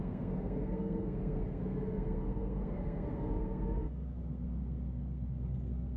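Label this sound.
track loader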